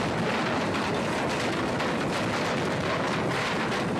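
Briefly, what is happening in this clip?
Loud, steady hiss and rush of pressurised gas jetting out of a leak opened by a barge collision.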